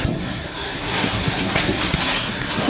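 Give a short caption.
A diesel-electric passenger train passing close by, hauled by a GEU-20 locomotive, with a constant rumble.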